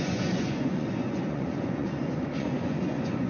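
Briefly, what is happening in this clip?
A road vehicle driving at speed: steady low rumble of engine and tyres on the asphalt.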